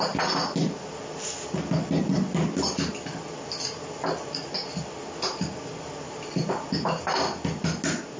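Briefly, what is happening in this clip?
Short wooden rolling pin rolling and knocking against a floured wooden board as a round of dough is rolled out thin, in irregular clusters of clattering taps.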